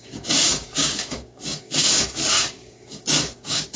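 Hacksaw with a bimetal blade cutting a wedge kerf into the top of a wooden axe handle: slow back-and-forth strokes, about six in all, each a short scratchy burst of teeth biting the wood.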